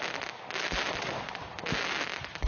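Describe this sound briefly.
Fireworks display: aerial shells bursting one after another, sharp bangs with stretches of crackling and hiss between them, going on without a break.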